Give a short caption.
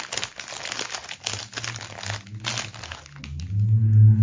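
Small plastic zip-lock bags of diamond painting drills crinkling and rustling as they are handled.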